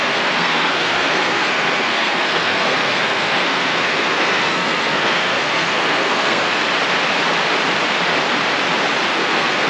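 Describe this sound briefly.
Mountain creek tumbling over small rock cascades: a steady, even rush of running water.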